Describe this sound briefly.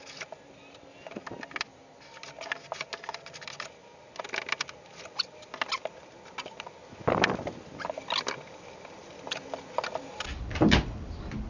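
Stanley 45 combination plane cutting a tongue along the edge of a board, its iron rasping through the wood.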